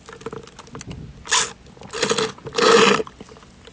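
Cola being slurped through a plastic straw from a nearly empty cup of ice, with air drawn in along with the last of the drink. There are three noisy slurps in about two seconds, the last the longest and loudest.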